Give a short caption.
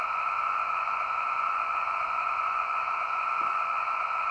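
Sound decoder of a Märklin model diesel locomotive playing its idling engine sound through the model's small speaker: a steady, hissing whine.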